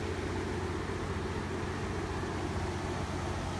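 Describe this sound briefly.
Cummins NT855G6 inline-six diesel engine of a 275 kW generator set running steadily at constant speed, heard from inside its sound enclosure.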